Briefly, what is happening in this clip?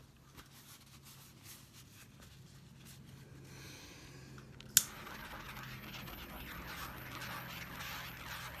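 A few light taps and knocks.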